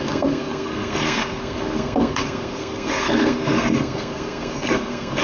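Scattered light clicks, knocks and rubbing from handling a cordless drill as its chuck is fitted onto a small motor's shaft, with two brief scraping rubs near the middle.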